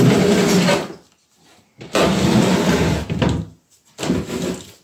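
Wooden crates scraping across a tiled floor as they are shifted, in three drags, the last one short.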